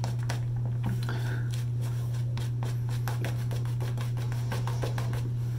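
A shaving brush and fingertips working lather over a stubbled face: faint, quick, scratchy strokes, with a steady low hum behind.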